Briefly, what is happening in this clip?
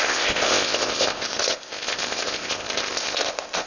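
Clear plastic packaging crinkling and rustling in irregular bursts as it is handled and pulled open.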